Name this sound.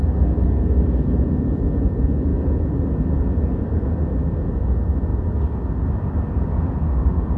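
room tone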